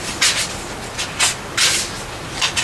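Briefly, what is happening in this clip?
Magazine pages being leafed through.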